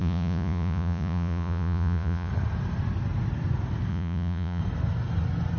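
Steady low rumble of an open-sided electric campus tram in motion, heard from on board: road and running noise without distinct events.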